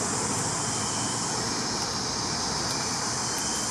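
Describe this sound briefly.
Steady high-pitched drone of an insect chorus in forest.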